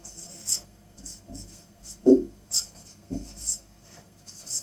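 Marker pen writing on a whiteboard: a run of short scratching strokes as letters are written. About two and three seconds in there are brief squeaks with a falling pitch.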